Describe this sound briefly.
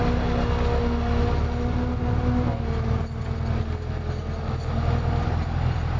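Sporting trials car's engine running hard.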